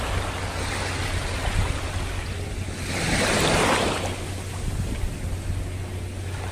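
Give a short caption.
Small waves washing up onto the beach.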